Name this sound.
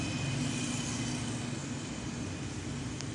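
engine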